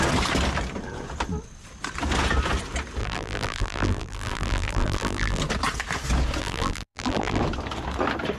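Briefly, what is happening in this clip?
Wiring harness of an old Toyota pickup being pulled and worked out of the stripped cab: a continuous, irregular jumble of scraping, rustling and clattering as the wires and plastic connectors drag and knock against the metal.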